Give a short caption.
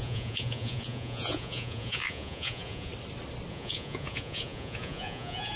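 Eating sounds: chewing and lip-smacking as people eat rice and crab with their fingers, heard as scattered sharp clicks.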